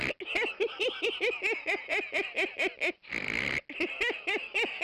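A person laughing hard in rapid ha-ha pulses, about six a second, broken by a long wheezing in-breath at the start and again about three seconds in.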